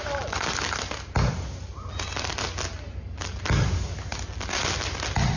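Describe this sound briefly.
A multi-shot consumer fireworks cake firing.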